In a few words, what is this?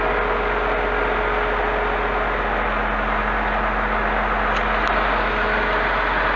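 truck engine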